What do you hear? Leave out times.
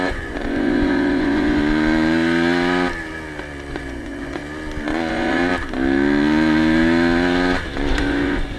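Vehicle engine accelerating hard in repeated rising runs, each broken off by a sudden drop in pitch at a gear change, with two brief lower stretches where the throttle eases off. A steady low rumble runs underneath.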